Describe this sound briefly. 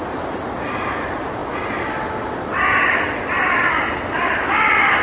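Crows cawing: a few scattered calls.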